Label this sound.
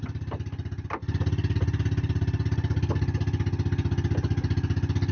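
boat engine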